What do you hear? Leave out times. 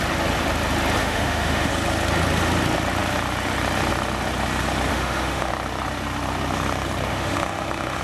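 Four-cylinder piston engine of a low-wing single-engine plane running with its cowling off, propeller turning.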